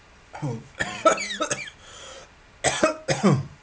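A man coughing harshly in two bouts, the second about two seconds after the first, each with rough, falling vocal sounds.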